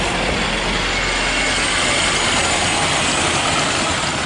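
Double-decker bus driving slowly past at close range and pulling away, its engine running steadily, loudest about halfway through.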